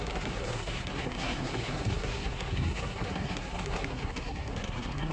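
Rain hitting a vehicle's windshield and roof, heard from inside the cabin as a steady hiss over a low, steady rumble.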